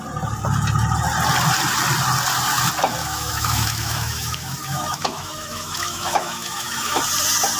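Yanmar mini excavator's diesel engine running while the bucket scoops mud and water from a flooded pond edge, with water pouring and splashing off the bucket and scattered knocks.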